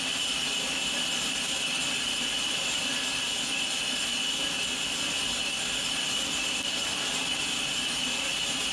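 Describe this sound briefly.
Portable on-site boring machine running steadily inside a large press bore, machining its bronze bushing: a continuous mechanical whine with a steady high tone over a low hum.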